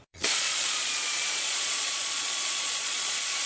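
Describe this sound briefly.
Cordless power tool spinning a socket on the alternator's tensioning bolt to slacken the belt.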